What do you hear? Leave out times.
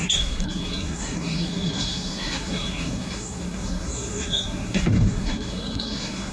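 Small birds chirping and calling over a faint outdoor rumble.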